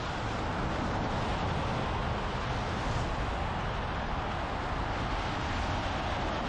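Steady, even rush of street traffic noise and wind against the microphone, with no separate sounds standing out.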